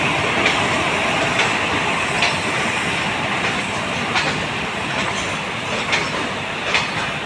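Indian Railways WAP-4 electric locomotive and its passenger coaches rolling slowly past: a steady rumble of wheels on rail, with sharp clicks every second or so as the wheels cross rail joints.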